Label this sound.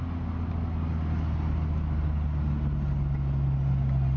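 car engine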